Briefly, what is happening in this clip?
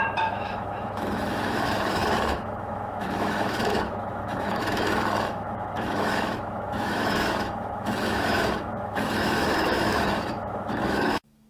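Wood lathe starting up and running with a steady hum while sandpaper is held against a spinning maple plate blank.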